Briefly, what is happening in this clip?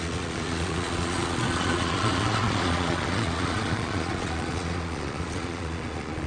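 Amtrak bi-level passenger cars rolling past close by, a steady rumble and clatter of wheels on the rails.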